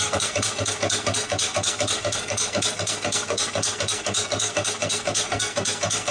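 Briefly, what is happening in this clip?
Home-built single-cylinder horizontal model diesel engine (20 mm bore, 44 mm stroke, converted from a hot bulb engine) running with a fast, even beat.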